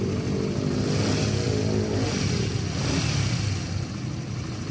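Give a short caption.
Honda Supra GTR 150 single-cylinder engine idling, revved in several short throttle blips, just after a new cam chain and cam chain tensioner have been fitted to cure its rough, rattly running.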